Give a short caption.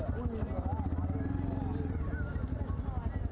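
A motorcycle engine running steadily, with men talking over it and a few short high-pitched whistles.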